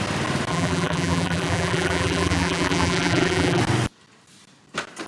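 Motor scooter engine running as the scooter rides off, steady with a rushing hiss over it. It cuts off abruptly about four seconds in, followed by near quiet with a couple of sharp clicks.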